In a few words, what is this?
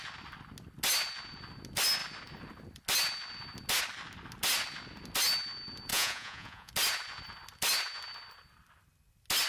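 carbine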